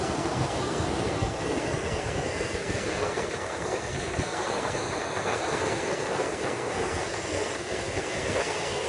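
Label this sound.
ocean waves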